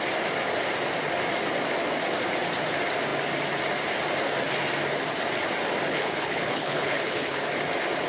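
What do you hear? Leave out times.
Steady rainfall: an even, unbroken hiss of rain.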